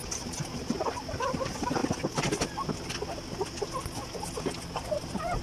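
Newborn Belgian Malinois puppies giving short, faint squeaks and peeps scattered throughout, with a few sharp clicks as the mother shifts about in the whelping box.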